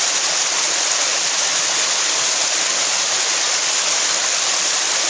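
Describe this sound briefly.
Fast-flowing river water rushing and splashing over rocks, a steady loud rush.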